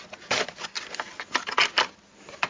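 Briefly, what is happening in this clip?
Cardboard packaging being handled.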